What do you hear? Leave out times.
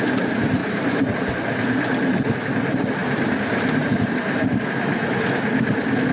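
Battery-electric miniature locomotive under way on a raised track.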